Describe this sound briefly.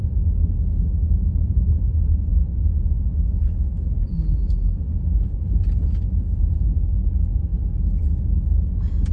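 Wind buffeting the microphone in a snowstorm: a loud, steady low rumble throughout, with a faint steady tone underneath and a few scattered faint clicks.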